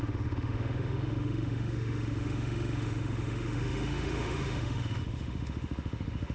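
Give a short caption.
Royal Enfield Himalayan's single-cylinder engine running at low speed.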